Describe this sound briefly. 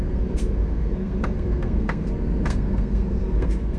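Cabin noise of an Airbus A320neo on the ground after landing.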